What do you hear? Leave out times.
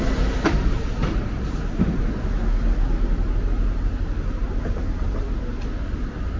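Steady low rumble of a vehicle passing close by.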